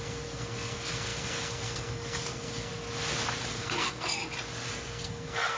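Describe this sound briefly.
A steady hum with a constant tone, under repeated rustling and small knocks of clothing and handling.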